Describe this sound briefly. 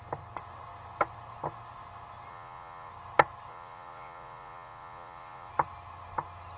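Irregular sharp clicks and knocks, some coming in quick clusters of two to four, over a faint steady background hum.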